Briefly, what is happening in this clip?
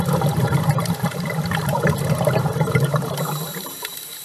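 Scuba diver breathing underwater through a regulator.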